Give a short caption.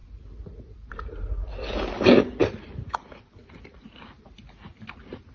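Watermelon rind cracking and the juicy flesh tearing as hands break a whole watermelon open.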